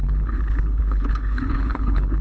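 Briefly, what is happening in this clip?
Steady wind rumble on a handlebar-mounted camera's microphone mixed with the tyre noise of a bicycle rolling over brick paving, with a few short knocks from bumps.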